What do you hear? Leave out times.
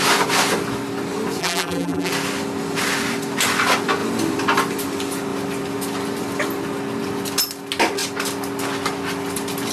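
Irregular knocks, thumps and scuffs of carpet and underlay rolls being handled and dropped on the floor, over a steady two-tone hum.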